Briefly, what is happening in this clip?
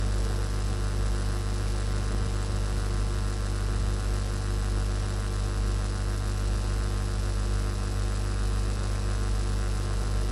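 Steady low mains hum with a faint hiss.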